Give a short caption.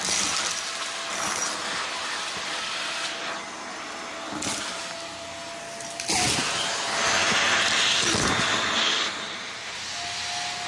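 Vacuum cleaner running with a steady motor whine, sucking up dry debris that rattles and clicks through it irregularly.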